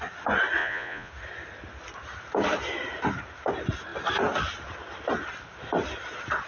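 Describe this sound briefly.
Footsteps going down a wooden staircase.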